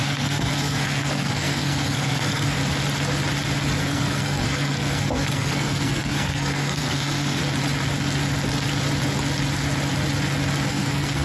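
Shredded bamboo shoots sizzling steadily in a hot frying pan over a steady low hum, with one sharp tap about five seconds in.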